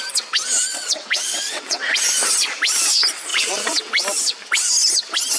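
Infant macaque screaming in a rapid series of shrill cries, about two a second, many falling in pitch: a weaning tantrum, the baby crying because its mother refuses to let it nurse.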